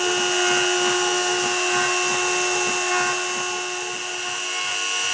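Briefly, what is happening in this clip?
A Dremel 300 rotary tool runs as the spindle of a homemade CNC router, engraving halftone dots into wood with a 45-degree engraving bit. It makes a steady high whine with several overtones.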